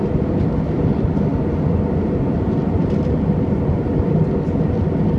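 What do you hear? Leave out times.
Steady cabin noise of an airliner in flight, heard from inside the cabin: a dense rumble of jet engines and rushing air with a faint steady hum.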